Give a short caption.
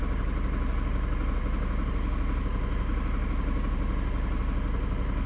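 Honda Africa Twin's parallel-twin motorcycle engine running at a steady, unchanging speed.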